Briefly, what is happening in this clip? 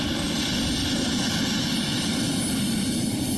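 Turbine engine of a Mephisto radio-controlled model jet, heard as the plane passes.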